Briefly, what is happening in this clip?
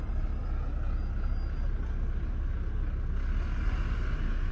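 Road traffic with a bus close by: a steady low engine rumble.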